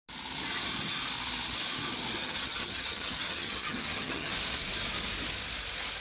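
Mitsubishi light truck driving slowly past through a muddy, rutted road: engine running under a loud, even rushing noise.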